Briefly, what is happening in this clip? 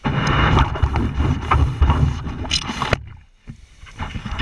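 Ghost shrimp pump being worked in wet sand, pulling up sand and water.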